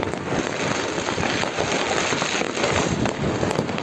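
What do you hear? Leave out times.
Ground fountain firecrackers (anar) hissing and sputtering as they spray sparks.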